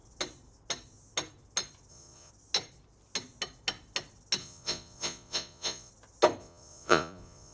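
A hammer driving a metal bolt through a drilled hole in a timber beam: about seventeen sharp blows, mostly two or three a second, with the two loudest near the end.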